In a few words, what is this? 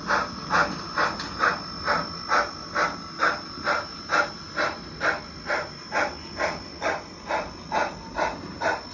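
model train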